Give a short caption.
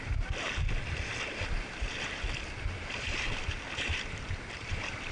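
Small sea waves sloshing and lapping right at the microphone, with frequent low thuds and rumbles from wind buffeting or handling.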